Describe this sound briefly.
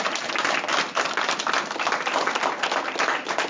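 Audience applauding.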